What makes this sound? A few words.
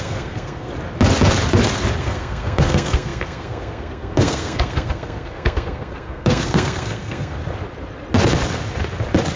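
fireworks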